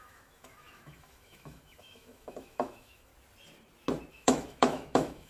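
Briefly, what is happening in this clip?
Short, sharp wooden knocks: a couple of lighter taps.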